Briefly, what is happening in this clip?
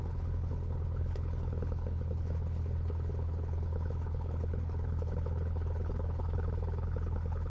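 Cessna light aircraft's piston engine and propeller running steadily at low taxi power, heard inside the cabin.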